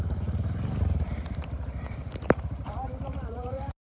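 Motorcycle engine running with a steady low pulsing as the bike crawls over a rocky trail. A faint voice calls near the end, and the sound cuts off suddenly just before the end.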